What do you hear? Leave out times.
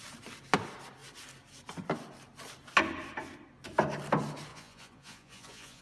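Large detail brush scrubbing a plastic engine cover and firewall trim wet with degreaser foam, in quick back-and-forth scratchy strokes.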